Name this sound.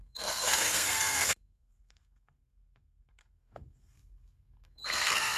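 power drill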